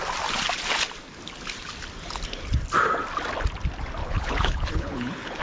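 Shallow muddy water sloshing and splashing as people wade and work through it, in uneven surges. From about two and a half seconds in, a low rumbling noise builds up on the microphone.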